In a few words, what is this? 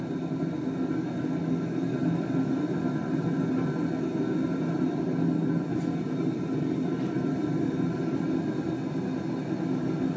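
gas burner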